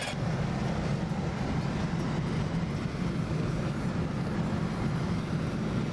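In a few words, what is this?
car interior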